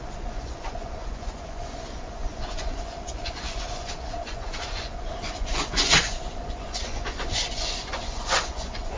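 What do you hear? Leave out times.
Hands rustling and pressing perlite-rich potting mix and stones around jade plants in a plastic pot: scattered light scrapes and gritty clicks, a few sharper ones, over a faint steady hum.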